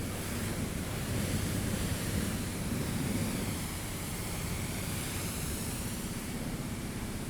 BP gas station, Hetmanska Str. manual car wash